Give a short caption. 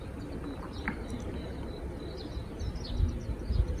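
Small birds chirping, many short high calls scattered throughout, faint over a low outdoor rumble with a few soft thumps.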